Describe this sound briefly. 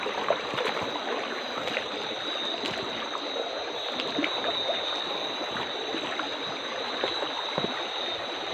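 Shallow river running steadily over rocks, an even rushing and trickling. A thin, steady high tone sits above the water, and faint small ticks and splashes come through now and then.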